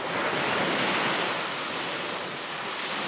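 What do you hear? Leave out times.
Ocean surf: waves breaking and washing in.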